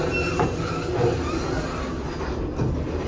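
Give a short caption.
Schindler 5500 elevator car interior.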